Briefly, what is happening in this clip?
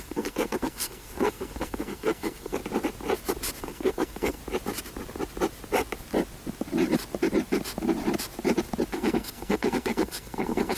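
Pen nib scratching across paper in continuous handwriting strokes.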